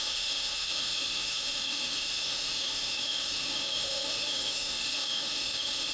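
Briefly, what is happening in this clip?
Homemade electric wood lathe switched on and running.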